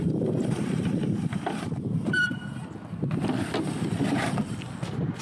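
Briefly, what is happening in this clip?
BMX bike riding a mini ramp: tyres rolling across the ramp surface in repeated swelling passes, with sharp knocks from landings and a few brief squeaks.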